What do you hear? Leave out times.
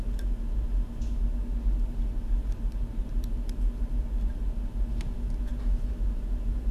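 Steady low electrical hum from bench equipment, with a few faint, short clicks of small parts being handled.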